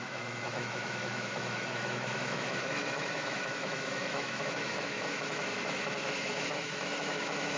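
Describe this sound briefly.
Caterpillar diesel engine of a Peterbilt semi running hard under load while pulling the sled in a truck pull.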